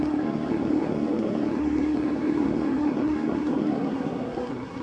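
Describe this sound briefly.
Small Energizer portable inverter generator engine running.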